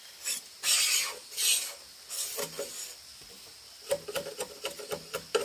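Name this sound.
scraping tool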